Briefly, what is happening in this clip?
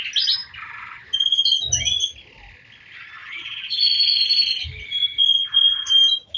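Caged canaries singing: a run of varied chirps and whistled notes from several birds at once, with fast rolling trills of rapidly repeated notes.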